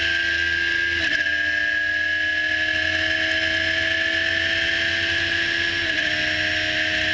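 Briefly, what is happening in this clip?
Radical SR3 1500's motorcycle-derived four-cylinder engine running at high revs under full throttle, heard from the cockpit, its pitch climbing and dropping sharply at each quick upshift.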